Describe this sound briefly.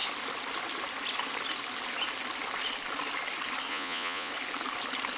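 Steady running water of a trickling stream.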